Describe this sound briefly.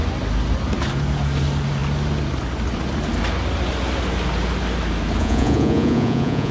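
Off-road pickup truck's engine running and revving in deep mud, over a steady wash of churning mud and water.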